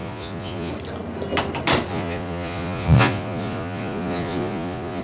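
Chopsticks clicking against a glass plate of food: a few light ticks, one sharp click about one and a half seconds in and a duller knock about a second later.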